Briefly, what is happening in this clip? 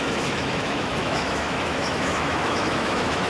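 1950s ex-Vestische articulated tram rolling slowly round a curve of track.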